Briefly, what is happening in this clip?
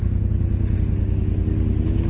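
Side-by-side UTV engine running under load over a rough dirt trail, with knocks from the ground.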